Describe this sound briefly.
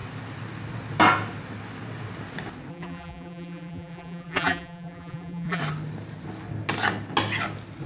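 Metal spatula stirring grated vegetables in a metal wok-style pan, scraping and knocking against the pan, over a low steady hum.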